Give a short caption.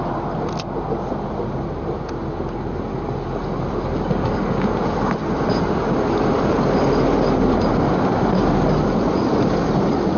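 Diesel railmotor running past on the track.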